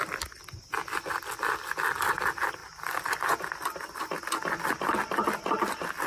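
Headset bearing of an Ecotric fat-tire e-bike clicking and crackling in an irregular run as the handlebars are turned. The bearing has a flat spot, so the steering catches at one point.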